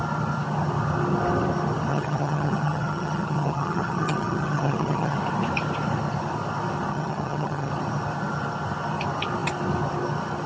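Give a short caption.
A steady low mechanical hum like a running engine or motor.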